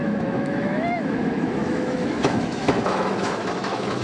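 A rider's long, wavering held cry over the rumble of the roller-coaster train. About two and a half seconds in come two sharp clanks, then a run of rapid clattering as the inverted coaster's train starts up the chain lift hill.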